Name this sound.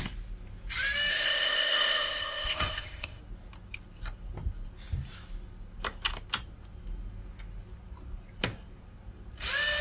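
electric screwdriver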